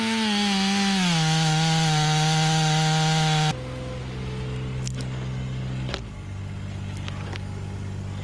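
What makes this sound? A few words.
chainsaw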